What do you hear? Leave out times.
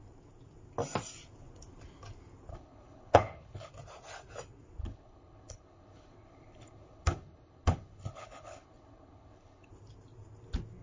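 Cleaver chopping through raw chicken on a wooden chopping board.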